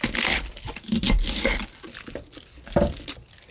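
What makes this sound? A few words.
vegetables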